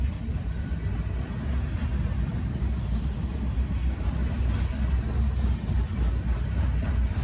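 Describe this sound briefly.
Freight train flatcars rolling steadily past: a continuous low rumble of steel wheels on the rails with a rushing clatter above it.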